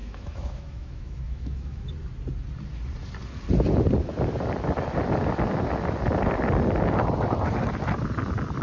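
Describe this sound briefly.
Car cabin rumble of engine and road noise while driving.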